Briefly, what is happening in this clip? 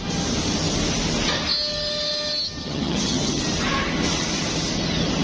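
Woodmaster 2.5D CNC machining centre cutting wood with its circular saw blade and router spindle.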